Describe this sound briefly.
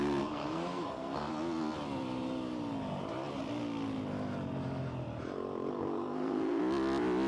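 Dirt bike engine, heard close up from a camera on the bike, revving hard and easing off again and again as the rider accelerates and backs off the throttle around a motocross track, its pitch climbing and dropping several times.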